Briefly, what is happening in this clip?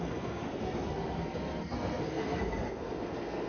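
Wooden toy subway cars rolling along wooden toy track, pushed by hand.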